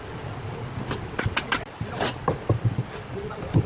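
Steel pipe clamps being handled and set across a wooden panel on a workbench: a quick series of sharp metallic clicks and clinks with a brief ring, a scrape, then a cluster of knocks of metal and wood near the end.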